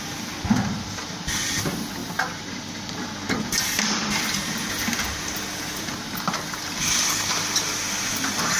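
Automatic pickle-jar filling machine running: a steady hum with scattered clicks and knocks as jars move on the conveyor. A hiss swells in the last two seconds, loudest near the end, while the jars are being filled.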